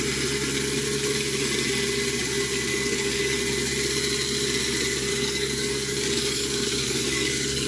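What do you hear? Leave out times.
Garbage disposal motor running steadily under the sink, grinding leafy greens fed down the drain.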